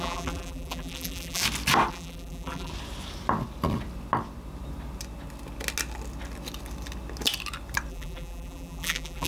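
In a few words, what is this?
kitchen knife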